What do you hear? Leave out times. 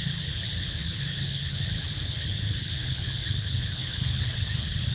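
Steady high-pitched insect drone with a low rumble beneath it, unchanging, with no distinct calls or knocks.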